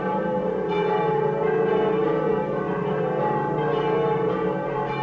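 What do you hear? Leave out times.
Swinging church bells in the tower, cast by the Pruneri foundry of Grosio, ringing together. Their strokes come thick and overlapping, with each bell's tone ringing on under the next strikes, steady in loudness.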